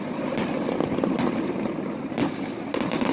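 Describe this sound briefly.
Aerial fireworks going off.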